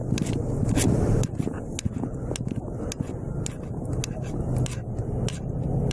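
Boots crunching in fresh snow, crisp irregular crunches about once or twice a second, over a low rumble that grows louder near the end.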